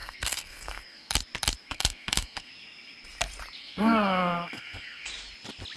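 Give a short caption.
Stop-motion foley for a baby caiman biting at a clay stone head: a quick run of sharp clicks and crunches.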